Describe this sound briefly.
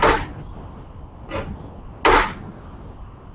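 Kitchen knife chopping almonds on a plastic cutting board.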